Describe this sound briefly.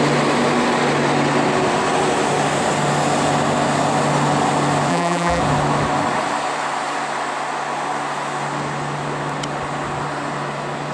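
Passenger express of air-conditioned LHB coaches rolling past at speed.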